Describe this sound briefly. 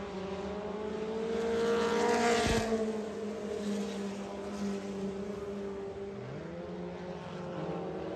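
Engines of several small stock cars racing around a dirt oval, their pitch rising and falling as they lap.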